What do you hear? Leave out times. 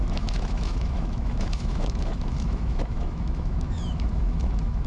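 Steady riding noise from an early-1970s Peugeot UJ-10 ten-speed road bicycle under way: wind rumble on the camera and tyres rolling on pavement, with scattered light clicks.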